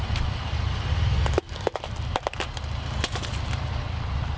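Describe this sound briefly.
A car tyre rolling slowly onto objects and crushing them, among them a pumpkin, over the steady low rumble of the car. There are repeated sharp cracks and crunches, across several separate takes.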